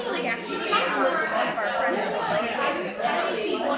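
Women's voices talking in a large hall, the words not clear enough to make out.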